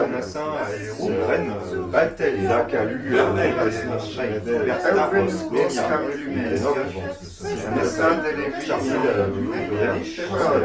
Speech > Conversation / Crowd
Mumbo Jumbo bus 2
A series of me recording multiple takes in a medium sized bedroom to fake a crowd. Clapping/talking and more original applause types, at different positions in the room. Here trying to fake a crowd, with near 10 takes of me saying nonsense noise. It's a little hard and cringe to make different characters but hey I tried. Recorded with a Rode NT5 XY pair (next to the wall) and a Tascam FR-AV2. You will find most of the takes in the pack.
crowd, FR-AV2, indoor, mixed, mumbling, noise, NT5, processed, Rode, solo-crowd, Tascam, XY